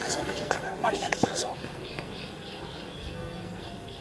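A bird calling: a run of short, high chirps repeated about four times a second through the second half. Before it come soft voice noises and a few sharp clicks.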